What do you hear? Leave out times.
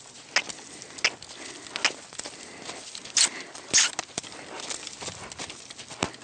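A saddled horse on the move with a balloon tied to its saddle: a regular run of sharp clicks and creaks in time with its strides.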